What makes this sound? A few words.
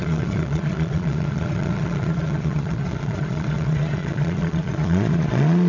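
race car engine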